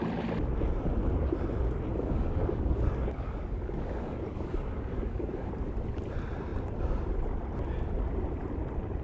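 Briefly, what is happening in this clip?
Wind buffeting the microphone and water rushing along a moving kayak's hull.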